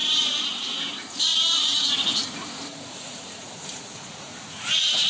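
Goats bleating: three wavering, quavering calls, the second the loudest and longest, the last near the end.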